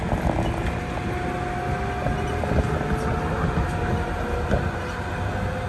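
Airport people-mover tram heard from inside its cabin: a steady running rumble with a faint electric drive whine that rises in pitch as it picks up speed.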